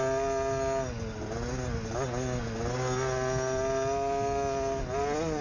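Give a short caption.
Motocross bike engine heard on board, revving up and dropping back again and again as the rider accelerates, shifts and backs off around the track.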